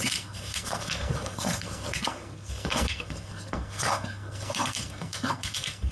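Small dog playing wildly on a towel: irregular scuffling and scrabbling, with a few short dog noises among them.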